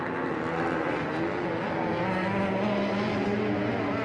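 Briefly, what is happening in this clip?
Engines of several racing boats running at full speed across the river.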